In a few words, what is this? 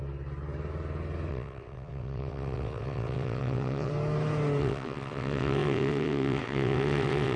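snowmobile engine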